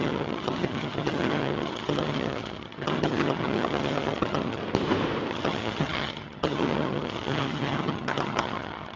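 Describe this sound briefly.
Fireworks display.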